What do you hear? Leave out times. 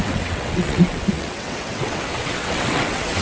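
Small waves breaking and washing up onto a sandy beach, a steady rush of surf.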